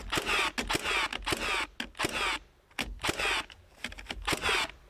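Ridgid cordless battery framing nailer driving nails into a wooden board in quick succession, about two shots a second with a motor whir between them and a short pause near the middle. The gun is set to single-shot, so each nail takes a trigger pull, and it keeps up with the fast firing.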